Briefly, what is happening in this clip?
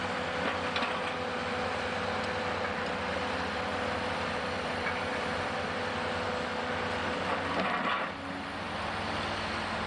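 Cat 390D high-reach demolition excavator's C18 diesel engine running steadily under hydraulic load, with a steady whine through the first part. A few sharp cracks come as its shears break concrete and chunks fall.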